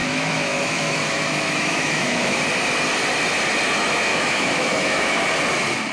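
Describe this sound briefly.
A modified pulling vehicle's high-powered engine running flat out under load as it drags the weight sled down the track, a loud, steady roar.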